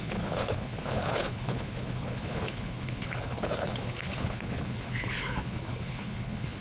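One short, high-pitched whimper from a five-week-old pomsky puppy about five seconds in, over very faint rustling as the puppy is stroked.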